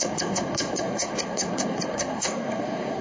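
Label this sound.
clicks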